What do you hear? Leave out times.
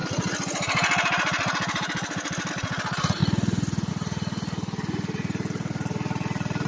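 Modified Predator 212 Ghost single-cylinder engine with an aftermarket exhaust, idling with separate, even firing pulses.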